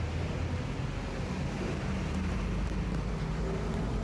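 Steady low rumble of a motor running, with a few faint small clicks about three seconds in.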